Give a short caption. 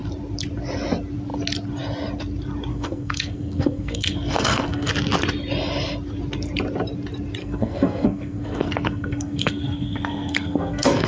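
Close-up crunching of raw bitter gourd being bitten and chewed.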